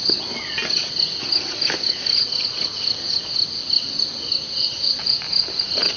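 Insects chirping steadily in a high-pitched, rapidly pulsing trill, with a couple of faint clicks.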